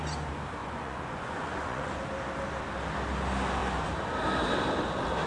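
Steady outdoor background noise with a low rumble, like street traffic.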